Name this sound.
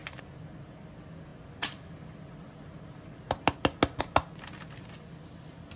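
seasoning bottle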